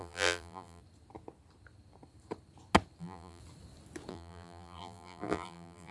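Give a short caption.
A few faint, scattered clicks and ticks.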